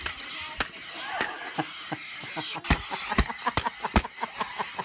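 Toy lightsaber swung and knocked about: a steady hiss runs under a rapid series of sharp clacks, with a few heavier thumps around three to four seconds in.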